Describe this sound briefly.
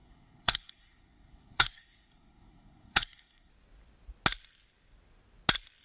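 Semi-automatic shots from an Aero M4 rifle fitted with a Gemtech Halo suppressor, firing M193 5.56 mm ball ammunition.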